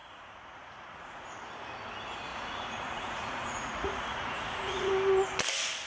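A rushing noise, like traffic passing, grows steadily louder for about five seconds and cuts off abruptly with one sharp crack about five and a half seconds in: the shot of a .22 break-barrel pellet rifle.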